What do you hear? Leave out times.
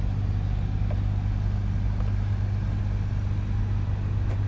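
A vehicle engine running at a steady speed, a loud, even low hum.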